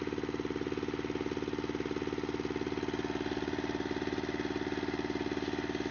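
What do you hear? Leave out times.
Single-cylinder Dongfeng diesel engine running steadily, driving a circular sawmill blade.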